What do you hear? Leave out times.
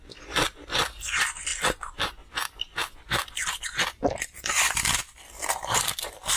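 Ice being bitten and chewed close to the microphone: loud, rapid, irregular crunching throughout.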